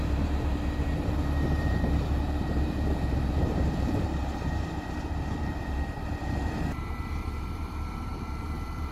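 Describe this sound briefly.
Heavy road-construction machinery running.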